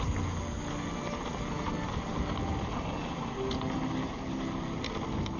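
Continuous rumble of a mountain bike rolling over a dirt trail, with scattered clicks and high-pitched chirping in the background.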